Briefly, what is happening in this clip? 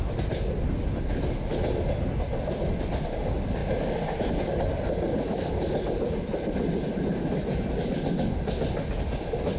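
Passenger train compartment car running at speed along the line: a steady rumble of wheels on the rails with scattered wheel clicks over rail joints, picked up at the carriage window.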